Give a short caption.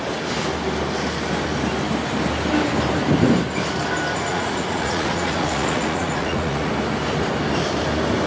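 Freight train of enclosed autorack cars rolling past close by: the steady rumble and rattle of steel wheels on the rails, growing slightly louder.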